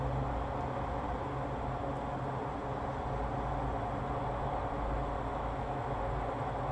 The University of Texas at Austin, Austin, TX, USA - UT Chilling Station No. 7
Recorded during the construction of UT's 7th Chilling Station for the upcoming Medical School. Equipment: Marantz PMD661 and a stereo pair of DPA 4060's.
29 June